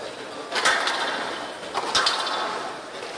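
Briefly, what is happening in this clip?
Squash ball being struck.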